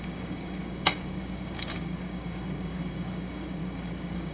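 Steady low room hum, with one sharp click about half a second in and a faint brief rustle shortly after, as pieces of fried salmon are set down on a serving platter.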